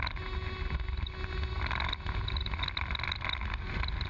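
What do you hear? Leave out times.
Light aircraft's propeller engine and wind noise heard inside the cockpit during aerobatics.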